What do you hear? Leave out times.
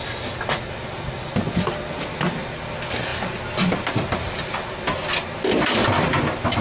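Handling sounds: scattered knocks and footfalls on wooden porch boards as a large cardboard solar-panel shipping box is handled.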